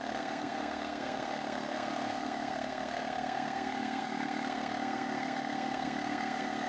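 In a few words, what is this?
outboard motor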